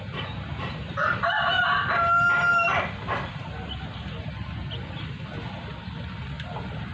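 A rooster crowing once, starting about half a second in and lasting under two seconds: a few short broken notes, then a long held final note.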